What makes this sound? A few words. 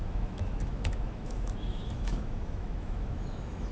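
keyboard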